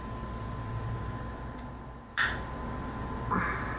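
A single sharp snap of a cigar cutter clipping the tip off a torpedo cigar, about two and a half seconds in.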